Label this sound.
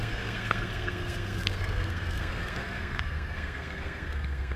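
snowmobile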